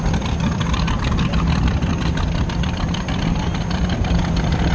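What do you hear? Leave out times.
Yamaha WaveRunner personal watercraft engine running steadily at low speed, a continuous low drone with water rushing and splashing around the hull.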